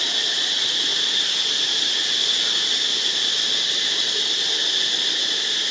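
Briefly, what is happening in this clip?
A steady, high-pitched drone of insects over a faint hiss.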